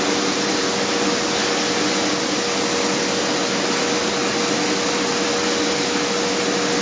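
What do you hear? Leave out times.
Steady hiss and constant hum of TIG welding on a steel pipe.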